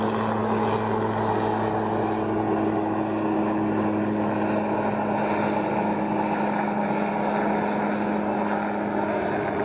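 Helicopter hovering: a steady rotor and engine drone with a constant low hum that does not rise or fall.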